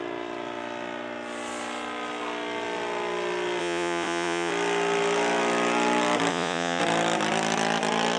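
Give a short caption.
The engine and propeller of a radio-controlled 1:6 scale Fieseler Storch model plane running steadily in flight.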